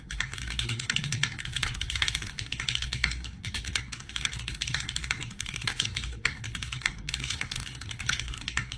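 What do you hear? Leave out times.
Steady, continuous typing on a SINGAKBD Kohaku R2 custom mechanical keyboard fitted with Cherry Nixie switches, GMK Nord keycaps and an aluminium leaf-spring plate without foam.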